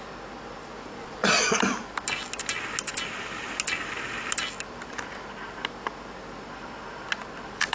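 A person coughs twice in quick succession about one and a half seconds in, followed by scattered light clicks and taps.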